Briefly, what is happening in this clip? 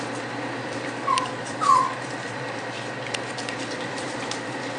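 Puppies giving a few short, high whimpers.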